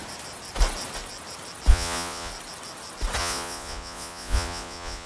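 African elephant's footsteps on dry grass and brush, a soft thud about once a second, over steady high chirping of insects.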